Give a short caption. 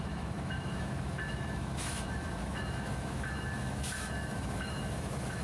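Diesel locomotives of a BNSF freight train, led by unit 7464, running past close by with a steady heavy engine rumble.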